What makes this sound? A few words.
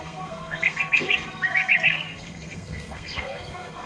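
duckling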